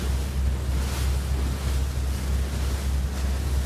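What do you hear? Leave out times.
A boat under way: a steady low engine drone, with wind buffeting the microphone in frequent gusts and water rushing past the hull.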